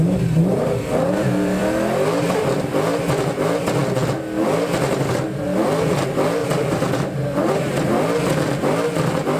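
BMW E90 M3's 4.0-litre V8 revved repeatedly while standing still. The exhaust pitch climbs and drops in quick blips, one after another.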